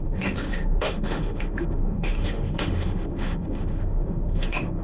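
Metal spoon scraping and clinking against a steel bowl and a glass jar as chunks of raw-mango pickle in oily masala are spooned into the jar. A few sharp clinks stand out from the wet scraping.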